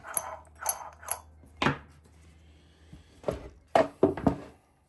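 Metal parts and hand tools clinking and knocking during the reassembly of a chainsaw's clutch side. The sharp, irregular knocks come in a quick run of four in the first second and a half, then a louder cluster about four seconds in.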